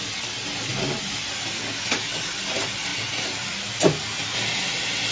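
Oxy-fuel cutting torch hissing steadily, with a few sharp metallic knocks, the loudest about three and a half seconds in, as a hand tool strikes the freshly cut steel plate pieces.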